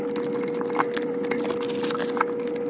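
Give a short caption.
Scattered light clicks and taps of photocards and plastic binder sleeves being handled, over a steady hum.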